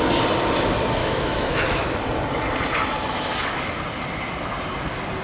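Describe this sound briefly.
Airbus A330-300 jet engines on a landing: a steady rushing jet noise with a faint whine.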